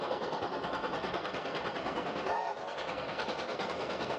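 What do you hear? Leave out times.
New Zealand Railways Ja class 4-8-2 steam locomotive No. 1275 approaching at speed and working hard, its exhaust loud and continuous.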